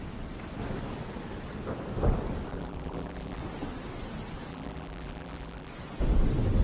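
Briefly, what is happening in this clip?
Steady rain with low rolls of thunder.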